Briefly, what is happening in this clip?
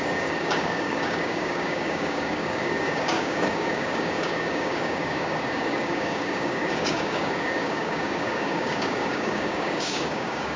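CCC Amrep front-loader garbage truck's CNG engine and hydraulics running steadily.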